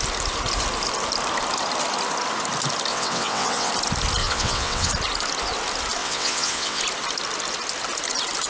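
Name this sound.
bird bath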